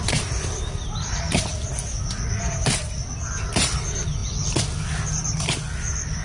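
A sharp, short click about once a second over a steady, high, pulsing insect drone, likely cicadas or crickets.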